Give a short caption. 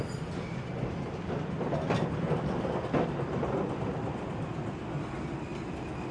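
Melbourne tram rolling past close by, a steady low rumble of steel wheels on rail.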